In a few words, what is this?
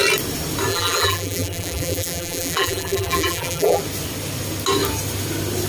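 rooster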